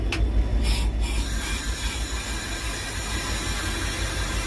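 Cab interior of an EMD WDP4 locomotive: its 16-cylinder 710 diesel engine runs with a steady low rumble. Two sharp clicks come right at the start as the control handles are worked, then a short burst of air hiss about a second in, which settles into a steady hiss.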